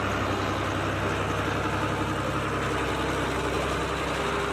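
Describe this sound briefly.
Heavy diesel farm machinery running steadily through a maize silage harvest. The first part comes from the forage harvesting as chopped maize is blown into a forage wagon.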